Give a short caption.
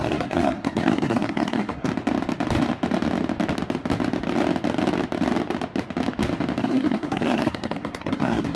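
Daytime aerial fireworks bursting overhead: a continuous, dense barrage of rapid bangs and crackling that never lets up.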